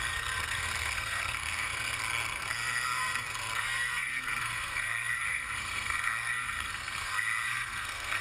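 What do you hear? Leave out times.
100cc two-stroke racing kart engine at high revs, heard from on board, its pitch repeatedly climbing under throttle and dropping off into corners.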